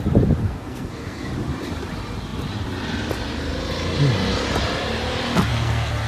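A few footsteps on a dirt trail, then a distant motor vehicle passing, its sound growing louder in the second half.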